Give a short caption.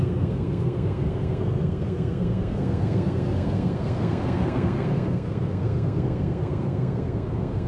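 Automatic car wash drying blowers blasting air over the car, heard from inside the cabin as a loud, steady rush of air.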